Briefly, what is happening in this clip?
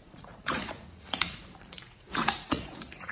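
Hands squishing slime: crunchy crackling and popping as a hand kneads pink slime mixed with white foam beads.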